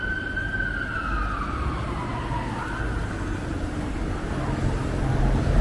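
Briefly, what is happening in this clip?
Emergency vehicle siren on a street.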